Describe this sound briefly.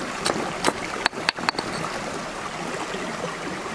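Water running steadily in a stream.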